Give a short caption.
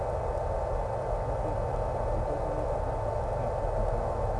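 Steady, unchanging hiss like radio static, with a constant hum tone running through it.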